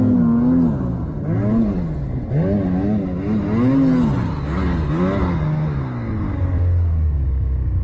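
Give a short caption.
Snowmobile engine revving up and dropping back over and over as the throttle is worked.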